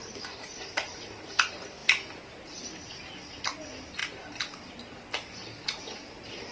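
Watermelon being chewed close to the microphone: faint wet mouth smacks and clicks at irregular intervals.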